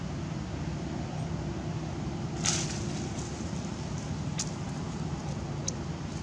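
Steady low rumble of road traffic or a running engine, with a few sharp clicks, the loudest about two and a half seconds in.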